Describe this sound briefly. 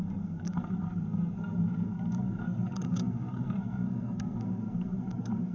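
Bicycle rolling along an asphalt path, heard from a mount on the bike: a steady low rumble of tyres and wind.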